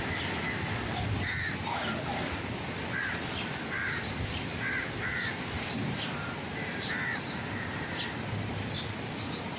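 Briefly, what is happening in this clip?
Birds calling.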